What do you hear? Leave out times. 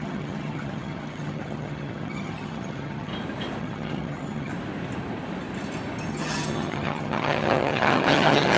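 Freight train of boxcars rolling past with a steady rumble of steel wheels on the rails. Brief high-pitched wheel squeals come several times.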